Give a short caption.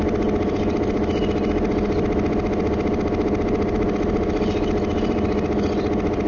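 A steady, even drone of many held tones with a fast, fine flutter running through it, mechanical in character, like a motor running at an even speed.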